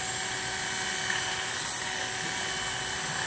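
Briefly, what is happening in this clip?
Electric hair clippers running with a steady buzz as they cut and taper a mannequin's hair along the side of the head.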